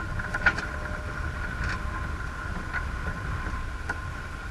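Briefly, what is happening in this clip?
Sailing yacht under way: water rushing along the hull and wind on the deck-mounted camera make a low, steady rumble, with occasional short clicks. A faint, steady high whine runs underneath.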